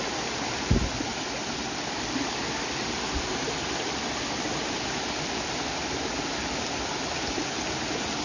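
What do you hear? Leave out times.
Soldier Creek's small cascades rushing and splashing steadily over boulders close by, a mountain creek in full flow. A few low thumps stand out.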